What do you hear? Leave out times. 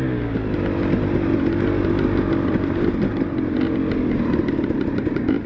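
Dirt bike engine revving on a trail ride, its pitch rising and falling over and over as the throttle is opened and closed.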